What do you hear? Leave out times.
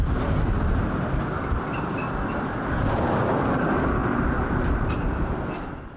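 Street ambience.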